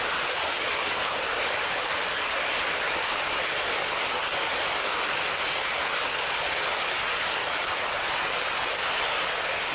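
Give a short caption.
KATO N gauge model electric trains (205 series and 103 series) running along the track: a steady hiss and rattle of wheels on rail and motor running.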